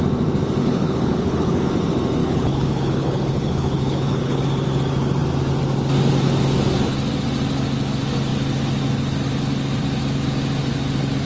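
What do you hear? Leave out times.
Helicopter engine and rotor heard from inside the cabin: a steady drone with a low hum.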